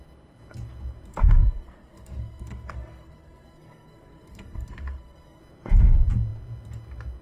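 Scattered clicks and taps of a computer keyboard and mouse, with two louder dull thumps, one about a second in and one about five and a half seconds in.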